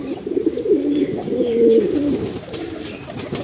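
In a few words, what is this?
pigeon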